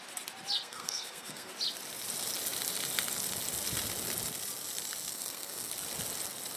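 Bacon sizzling in a frying pan, a steady hiss that sets in about two seconds in. Before it, a bird chirps repeatedly in short calls.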